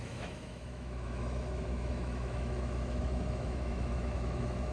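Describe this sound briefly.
JCB 3DX backhoe loader's diesel engine running steadily as the machine digs and loads mud.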